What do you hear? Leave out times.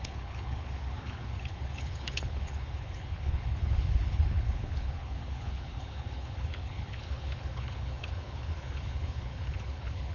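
Steady low rumble of wind on the microphone, with a few sharp clicks from a manual caulking gun's trigger and plunger as sealant is squeezed along an RV window seam.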